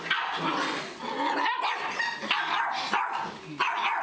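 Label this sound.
dog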